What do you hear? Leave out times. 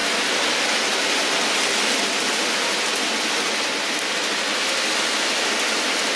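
Model HST train running along the track: a steady rushing hiss from its wheels and motor, with a few faint ticks.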